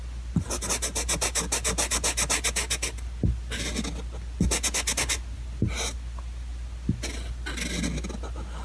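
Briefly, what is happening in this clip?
Black Sharpie permanent marker drawing and colouring in a heart on a plastic bin lid.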